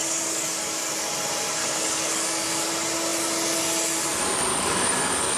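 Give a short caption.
Jet aircraft turbine running steadily.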